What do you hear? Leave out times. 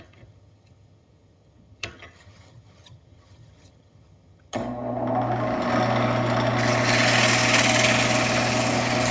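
A few faint clicks.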